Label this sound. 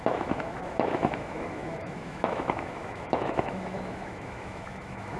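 cracks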